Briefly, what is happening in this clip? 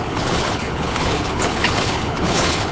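Cabin noise of an MCI D4000 coach bus on the move: its Detroit Diesel Series 60 inline-six diesel and the road run as a steady rumble.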